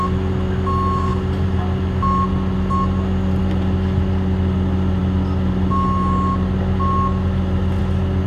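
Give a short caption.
Bobcat tracked loader's engine running steadily while its reversing alarm beeps in spells.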